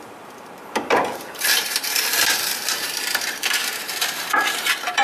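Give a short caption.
Irregular metal clanks and knocks with scraping between them, from a pry bar working a rusted, stuck transmission crossmember bracket loose.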